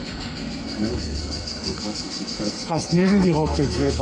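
A steady, high-pitched insect chorus pulsing quickly and evenly. People's voices come in about three seconds in.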